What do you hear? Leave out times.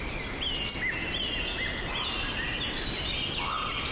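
Songbirds singing in the woods, several songs overlapping.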